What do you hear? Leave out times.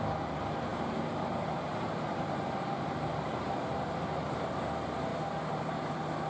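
KiHa 40 series diesel railcar pulling out and running past close by, its diesel engine working under load with a rumble and a steady whining tone.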